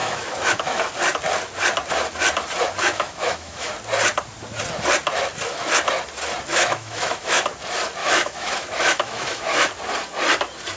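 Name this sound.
hand saw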